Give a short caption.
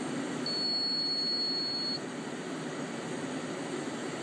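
Steady jet engine and airflow noise heard inside the cockpit of a Cessna Citation Ultra on final approach, from its twin turbofans.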